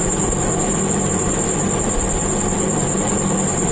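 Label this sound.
room noise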